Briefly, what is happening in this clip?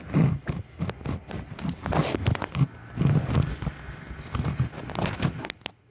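Close rustling, scraping and knocking of things being handled right by the microphone, in irregular bursts with many sharp clicks.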